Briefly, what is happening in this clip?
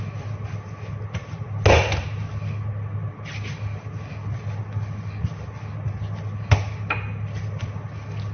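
Pandesal bread dough slapped down hard onto a granite countertop while being kneaded by hand.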